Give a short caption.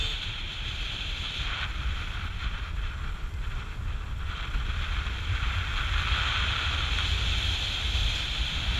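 Wind buffeting the microphone of a camera on a moving motorcycle, a steady rumbling rush with the bike's engine and tyre noise underneath.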